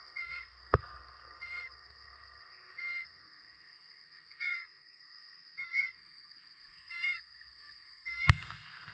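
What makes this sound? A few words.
shotgun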